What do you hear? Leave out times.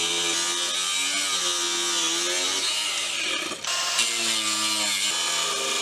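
Milwaukee cordless angle grinder with a cut-off wheel cutting through the steel driveshaft centre support carrier, its whine dipping in pitch a few times as the wheel bites.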